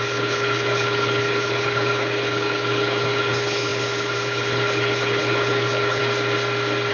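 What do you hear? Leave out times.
Small lathe running steadily, its motor humming with a constant tone.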